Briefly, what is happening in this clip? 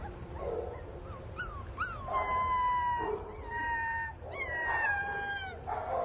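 Black-and-tan puppy crying for its mother: short high yelps.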